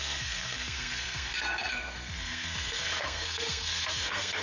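Onions, seafood and king oyster mushrooms sizzling in an oiled frying pan and stirred with a wooden spatula. Sharp clacks and scrapes of the spatula against the pan sound over the steady hiss, with a cluster about one and a half seconds in.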